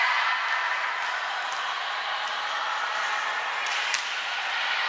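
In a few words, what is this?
referee whistle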